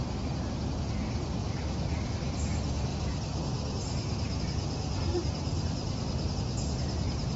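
Insects trilling in a steady, high, finely pulsing chorus over a steady low rumble.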